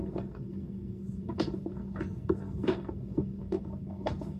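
Fidget toys being handled and set down: irregular light clicks and taps, about a dozen, the sharpest right at the start.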